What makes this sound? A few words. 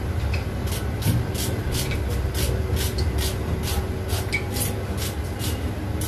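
onion peeling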